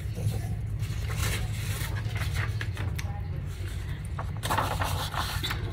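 A sheet of thin printed paper rustling as it is picked up and laid flat over a cardstock tag, loudest about four and a half seconds in, over a steady low hum.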